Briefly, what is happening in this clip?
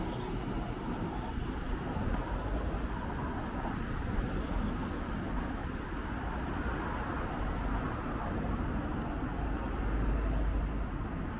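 City street traffic: a steady wash of passing vehicles.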